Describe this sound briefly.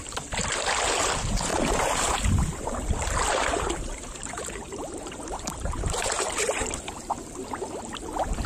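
Pond water sloshing and splashing as a person wades knee-deep through it, in irregular swishes, with splashes as plastic bottle traps are set down on the water.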